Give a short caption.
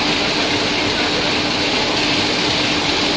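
Steady running hum of a railway locomotive at a station: an even wash of machine noise with a constant low drone that does not change.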